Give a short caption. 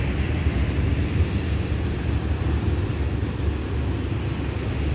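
Steady outdoor background of road traffic beside the railway, with a deep fluctuating rumble throughout.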